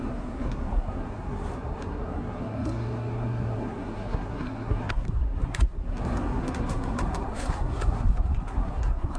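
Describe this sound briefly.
Steady road and engine noise heard inside a moving car's cabin.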